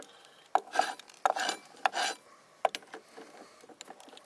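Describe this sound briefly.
Socket wrench working the bolt on a string-trimmer head, with the shaft held by a screwdriver: irregular metal clicks and clinks of tool on bolt and housing, in short clusters.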